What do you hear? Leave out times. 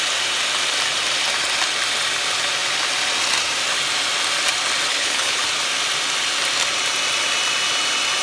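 Electric hand mixer running steadily, its two beaters whisking a runny milk batter in a bowl toward a creamy consistency.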